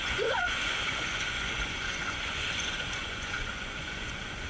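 Water rushing under an inner tube sliding down a water slide, a steady hiss. A brief rising squeal cuts in about half a second in.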